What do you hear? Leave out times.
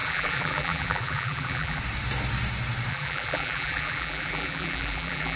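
Onion paste sizzling steadily in hot mustard oil in a steel kadai, being fried (bhuna) with whole spices and ginger-garlic paste, while a metal spatula stirs it with a few faint scrapes against the pan.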